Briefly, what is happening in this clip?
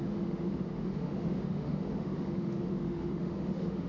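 Cabin noise of an Airbus A320-214 taxiing, its CFM56-5B engines at idle: a steady hum with a held low drone that wavers in strength.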